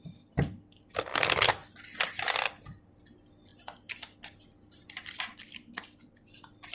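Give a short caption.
A deck of oracle cards shuffled by hand.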